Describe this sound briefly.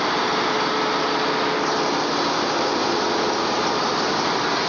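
Loud, steady din of a ship's engine room: diesel engines, pumps and other machinery running together, with several steady whining tones over the roar.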